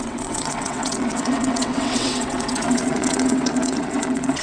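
Pink engine coolant draining in a thin stream from a cut radiator hose into a plastic fluid drainer, splashing steadily, with a steady low hum beneath it; both stop suddenly near the end.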